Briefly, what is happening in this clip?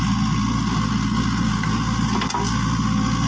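A steady, low engine drone like a heavy machine idling, with the crunch and trickle of dirt as a hand-worked plastic toy excavator scoops soil and tips it into a toy dump truck.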